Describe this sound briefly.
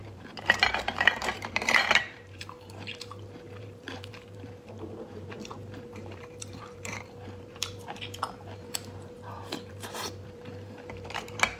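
Oyster shells clicking and scraping against each other and the plate as they are picked up, with close-up slurping and chewing as the oysters are eaten in louder bursts.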